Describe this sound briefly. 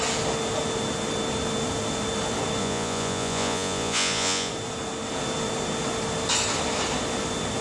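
Dishes and metal utensils clattering a handful of times over a loud, steady mechanical drone with a constant hum.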